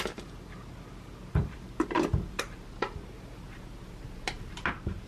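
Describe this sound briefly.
Food preparation at a kitchen counter: scattered soft knocks and clicks of a knife on a wooden cutting board and of handling food and a bowl, over a low steady hum.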